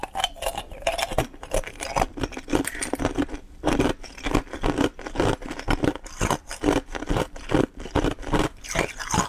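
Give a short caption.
Thin ice cubes bitten and chewed, an unbroken run of sharp cracks and crunches as the ice breaks between the teeth.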